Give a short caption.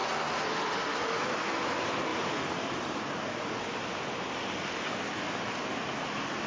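City street traffic.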